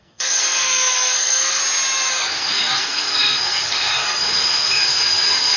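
High-speed rotary carving tool with a burr bit grinding into wood: a loud, steady high-pitched whine that starts suddenly under half a second in and drops slightly in pitch a couple of seconds later.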